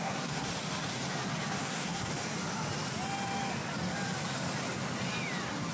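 Hot air balloon propane burners firing, a steady rushing blast of noise, with a crowd's voices faintly underneath.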